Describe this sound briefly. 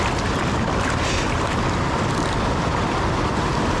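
Ocean surf in the shallows: waves breaking and water washing and swirling, a steady rushing noise with some wind buffeting the microphone.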